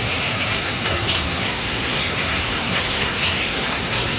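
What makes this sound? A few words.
animal chirps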